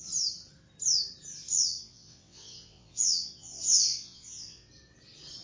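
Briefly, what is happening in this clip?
Female white-eye (pleci) calling.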